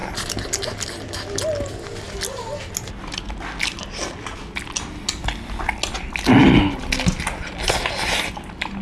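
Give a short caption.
Close-miked eating: two people chewing and biting into chicken curry and rice eaten by hand, with many small wet smacks and clicks and fingers working food on steel plates.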